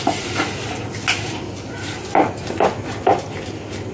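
Silicone spatula working thick cake batter in a bowl: a few soft scrapes and taps against the bowl, the last three, about half a second apart, the loudest.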